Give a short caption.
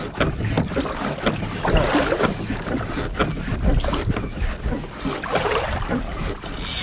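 Water slapping and sloshing against a plastic kayak hull, with small knocks and clicks from the boat and gear.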